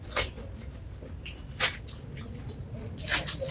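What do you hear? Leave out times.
Crisp phuchka (pani puri) shells crunching as they are cracked and eaten.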